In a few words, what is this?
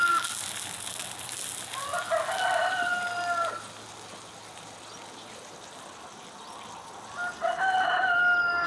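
sizzling pan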